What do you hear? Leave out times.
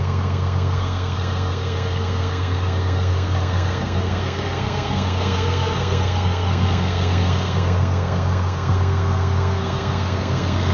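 Kubota DC-70 combine harvester's diesel engine running steadily as it drives along on its tracks, growing a little louder.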